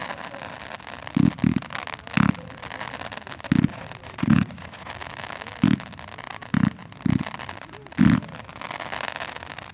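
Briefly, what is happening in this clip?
Daylight smoke fireworks firing.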